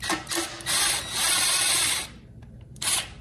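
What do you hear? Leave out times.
Screwdriver backing out the screws of a generator's brush holder: a few sharp metal clicks, a brief squeak.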